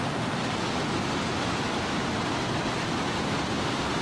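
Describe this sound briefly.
Steady rush of a fast-flowing river's rapids, with a few faint short clicks now and then.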